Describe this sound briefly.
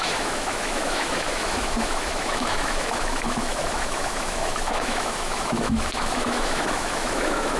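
Footsteps and rustling through dry leaves and undergrowth: irregular crunches and clicks with a few dull knocks.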